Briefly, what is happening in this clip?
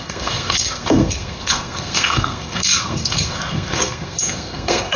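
Close-up eating sounds: irregular sharp clicks of chopsticks against a metal bowl and plate, mixed with wet chewing and slurping of braised fish.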